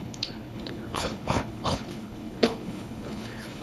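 A small child chewing crackers, with a run of short crunches and mouth clicks at uneven intervals, about half a dozen in the first three seconds and a few more near the end.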